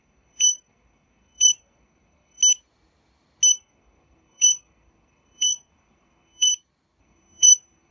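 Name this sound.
camera beeper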